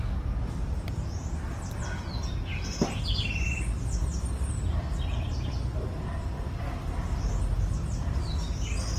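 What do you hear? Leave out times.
Small birds singing: two bouts of quick, high, arching chirps.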